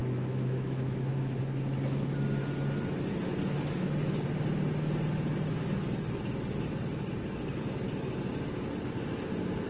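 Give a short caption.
International 4600 dump truck's naturally aspirated 7.3 IDI V8 diesel droning steadily under way.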